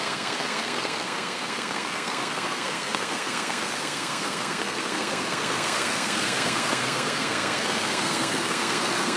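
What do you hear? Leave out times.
Steady rush of heavy rain and floodwater over a flooded street.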